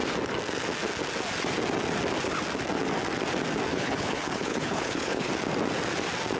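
Fireworks crackling and popping in a dense, steady stream of small bursts.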